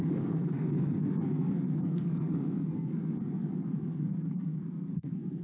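Steady low rumbling noise with a few faint clicks, cutting off suddenly near the end.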